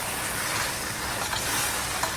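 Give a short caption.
Swiss chard sizzling in a stainless steel skillet as a spoon stirs it, with a few light taps and scrapes of the spoon against the pan.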